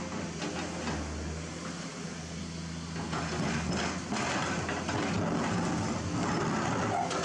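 Diesel engine of a Komatsu PC210 excavator running steadily, with irregular knocking and clatter that grows busier from about two and a half seconds in.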